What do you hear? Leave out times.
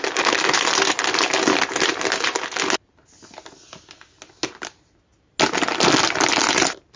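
Plastic and foil snack packaging crinkling and tearing as the bags are handled and opened, in several separate bursts with short silences between.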